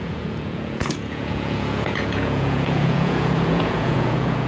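Metal tools and parts clinking against a Kawasaki Barako 2 engine's open aluminium crankcase during disassembly. One sharp clink comes about a second in, then a few lighter clicks about two seconds in.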